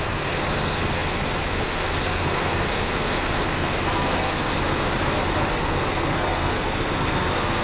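Steady hiss of steam escaping around the cylinders of the standing steam locomotive 230.516, with no exhaust beats.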